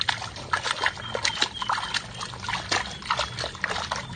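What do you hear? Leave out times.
Clothes hand-washed in a plastic basin of soapy water, with rapid irregular splashing and sloshing as the wet fabric is scrubbed.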